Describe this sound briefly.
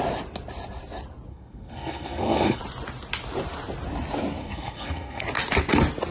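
Small cardboard box handled and opened by gloved hands: cardboard flaps scraping and rubbing, with a few sharp clicks and taps as the parts inside are lifted out.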